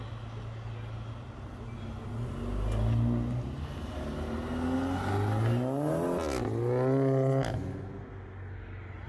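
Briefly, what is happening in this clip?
Car engines revving and accelerating away one after another. The loudest run.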